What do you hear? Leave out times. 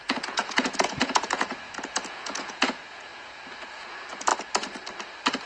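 Rapid, irregular clicking and tapping, like typing.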